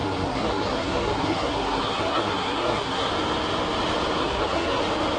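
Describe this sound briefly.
Heavy machinery running steadily: a low rumble under a constant hum that does not change pitch.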